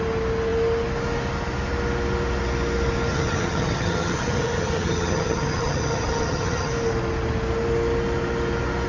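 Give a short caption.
Liebherr R936 crawler excavator running, its diesel engine rumbling steadily under a hydraulic whine that cuts out and comes back as the boom and stick are worked.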